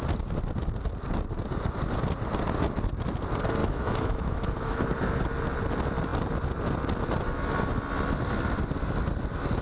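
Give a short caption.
Wind buffeting the microphone while riding a Yamaha XMAX 125 scooter, with the scooter's single-cylinder engine droning steadily underneath.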